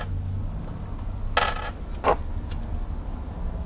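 Small metal cleat bolts and parts being handled and set down on a wooden bench: a short rustle and a sharp click around the middle, otherwise quiet handling.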